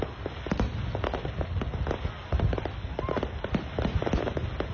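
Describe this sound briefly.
Aerial fireworks display: many shells bursting in quick, irregular succession, a dense run of bangs and crackles over a continuous low rumble.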